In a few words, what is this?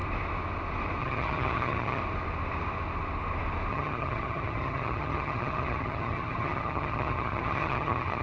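motorcycle engine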